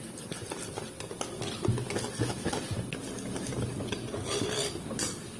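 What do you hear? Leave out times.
Wire whisk beating thick bread batter in a ribbed glass bowl, the wires clicking and scraping against the glass at an irregular pace, with a few sharper knocks.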